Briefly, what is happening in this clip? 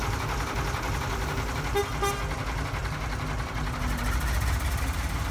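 Small diesel shunting locomotive's engine running close by as the loco moves along, a steady low pulsing.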